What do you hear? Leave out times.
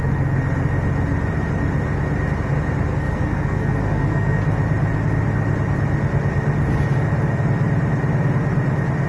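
Interior noise of a Mercedes-Benz Citaro C2 articulated city bus: a steady engine drone and deep rumble.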